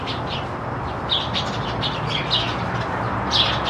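Small birds in a tree giving short, sharp chirps, several spaced through the clip, the loudest near the end: an agitated commotion that sounds to the listener like a "bird murder" in the branches.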